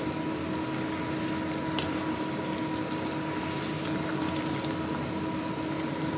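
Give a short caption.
Stew simmering in a steel pot: a steady bubbling hiss over a constant hum, with a faint click or two.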